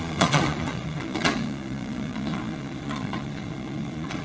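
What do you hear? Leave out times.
Case CX80 compact excavator's diesel engine running steadily while the machine slews and works its boom and bucket. Sharp metallic clanks come through it several times.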